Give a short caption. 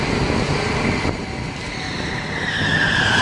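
Muscle car engines running hard at a drag strip, with a high, steady squealing tone over the engine noise.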